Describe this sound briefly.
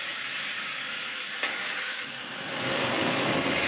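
Hypertherm high-definition plasma torch cutting a hole in a metal dome with a steady high hiss.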